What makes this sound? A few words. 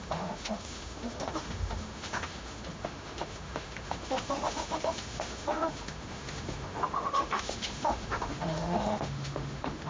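chicken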